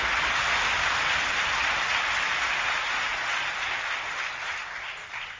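A large audience applauding, the clapping thinning into a few separate claps and dying away near the end.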